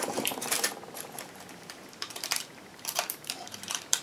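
Light, irregular clicks and rustles of small hair clips being handled and picked out of their packaging, a cluster in the first second and more in the second half.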